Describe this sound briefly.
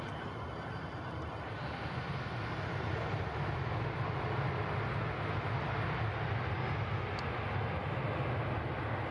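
Jet airliner engine noise.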